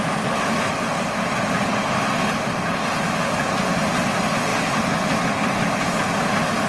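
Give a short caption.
Case IH Axial-Flow 8230 combine harvester running steadily under load while cutting wheat: a continuous engine and threshing drone.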